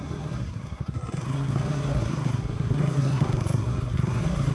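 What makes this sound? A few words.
motorcycle engine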